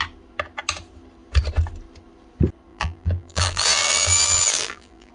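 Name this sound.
cordless drill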